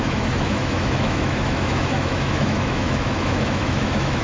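Cab interior of an M936A2 military 6x6 wrecker under way. The Cummins 6CTA8.3 turbo-diesel runs steadily with a low drone and road and cab noise, with no shifts or bangs, through its newly replaced muffler.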